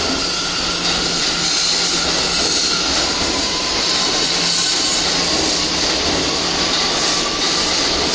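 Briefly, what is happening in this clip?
Subway train passing on the neighbouring track, heard from inside a standing R211A car.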